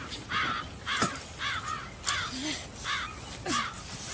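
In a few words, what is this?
bird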